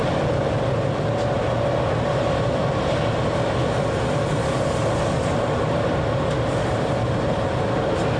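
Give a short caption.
Electric train running steadily along the track, heard from the driver's cab.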